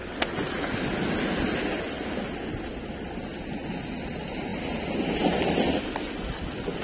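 Small sea waves washing over shoreline rocks, swelling and easing twice, with some wind on the microphone.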